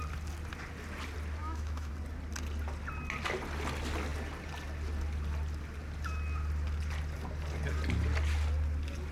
Novigrad, Croatia - three round and two square holes
sounds of sea with evening city hum, steps, small owl, seagulls ... at the edge of small concrete pool
13 July 2013, 22:00